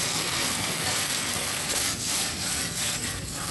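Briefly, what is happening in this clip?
Char kuey teow (flat rice noodles with prawns) sizzling hard in a hot wok as it is stir-fried.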